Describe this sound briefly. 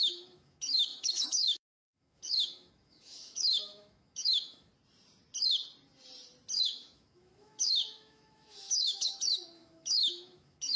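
Young white-eyes (kecial kuning) calling to their parents.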